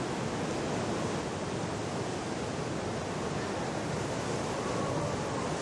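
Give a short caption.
Steady rushing noise of very large ocean waves breaking and their whitewater churning, with no let-up.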